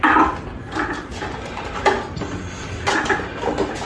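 Red plastic cups being handled, giving about four short knocks and rattles roughly a second apart, the loudest just after the start.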